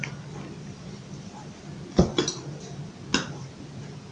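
A metal teaspoon clicking lightly against a dish a few times, the loudest click about two seconds in, over quiet room tone.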